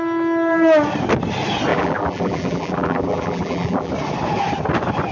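Passing train heard from right beside the track: its horn sounds and drops in pitch as the locomotive goes by about half a second in. Then a loud rushing of the carriages running past close to the microphone, with sharp clacks of the wheels on the rail now and then.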